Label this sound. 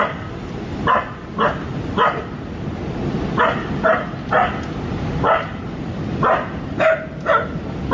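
dog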